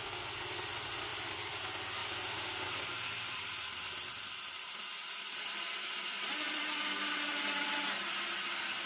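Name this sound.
sawmill engine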